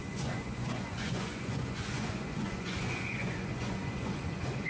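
NSWGR 36 class steam locomotive 3642 working away from the platform, its exhaust beats about two a second fading as it draws off, while the carriages roll past. A short shrill squeal near the end.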